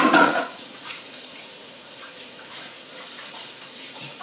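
Water running steadily from a kitchen tap, as for rinsing hands or a cloth, after a brief louder clatter at the start.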